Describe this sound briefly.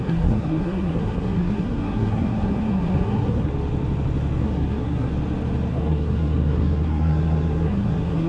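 A 2005 MAN 18.280 HOCL-NL city bus heard on board while under way: its MAN D0836 LUH six-cylinder diesel pulls through the ZF 6HP502C automatic gearbox.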